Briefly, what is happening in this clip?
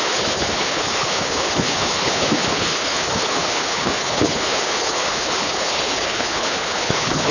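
Mountain river rapids rushing over boulders: a steady, even rush of water.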